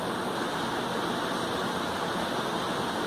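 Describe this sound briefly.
Heavy rain falling outside, a steady, even rush of noise.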